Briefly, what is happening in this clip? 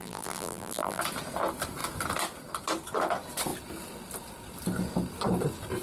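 People eating by hand: irregular small smacks and clicks of chewing, with fingers and a spoon tapping against plates and a wok.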